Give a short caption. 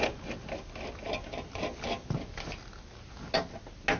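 Quarter-inch nut driver backing out the screws of a dishwasher's metal access panel: faint light ticking and scraping.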